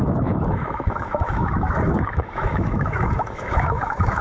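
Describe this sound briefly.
Muffled underwater rumble and gurgling of water churned by hands pushing a toy monster truck through the shallows, heard with the microphone submerged; the noise swells and dips unevenly.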